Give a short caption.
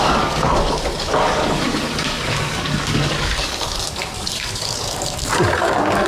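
Water draining from a cut pipe of a pressurized solar water heater tank, running in a steady stream into a plastic bucket as the tank is emptied for replacement.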